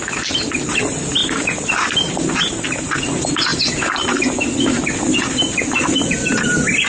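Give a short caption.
Japanese bush warblers and other small songbirds singing and calling: many short chirps throughout.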